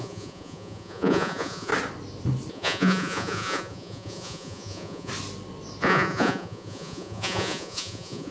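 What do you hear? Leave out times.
Scattered light knocks and thuds from a large plastic mixing bowl being handled as soft dough is turned out onto a floured counter and the bowl is set aside.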